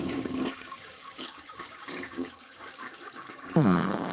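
A toilet flushing: a rush of water, then about three and a half seconds in a short, loud gurgle that falls in pitch, ending just before the next words.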